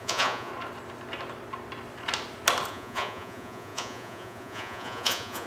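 Scattered clicks and clanks of metal tools and parts being handled on a steel welding table, about half a dozen sharp knocks spread over several seconds, as a cutting disc is swapped onto an angle grinder that is not running.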